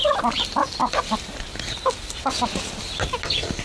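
Hens clucking softly in short, scattered clucks while foraging, with one sharp click a little past three seconds in.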